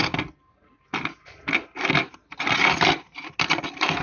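A bare mobile-phone circuit board being handled and turned over on a wooden bench, giving about six short bursts of knocking and scraping noise.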